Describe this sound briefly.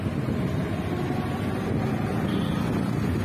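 Wind rushing over the microphone of a moving motorbike, with the bike's engine and the surrounding street traffic running underneath.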